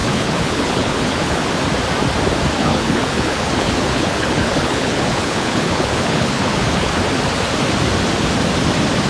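Kegon Falls and the rocky stream below it: a steady rush of falling and tumbling water.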